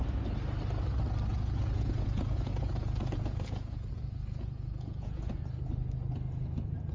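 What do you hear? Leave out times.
Small wheels of a rolling suitcase rattling and rumbling over paving stones as it is pulled along, with street traffic behind.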